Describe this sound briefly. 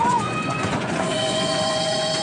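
Miniature Flying Scotsman 4472 steam locomotive and its passenger cars running along the track, a steady rumble of wheels on rails.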